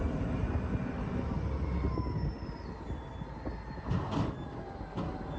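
Caterpillar 992C wheel loader working: a steady deep diesel rumble with thin squealing tones as the raised bucket tips its load of earth into a dump truck. The load pours out with a rushing clatter about three and a half seconds in.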